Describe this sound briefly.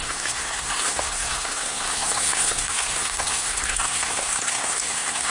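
Water trickling steadily in a concrete irrigation ditch.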